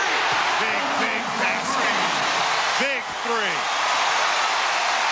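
Arena crowd noise during live play on a basketball court, with sneakers squeaking sharply on the hardwood floor, several squeaks together a little past the middle. There is a single sharp knock right at the start.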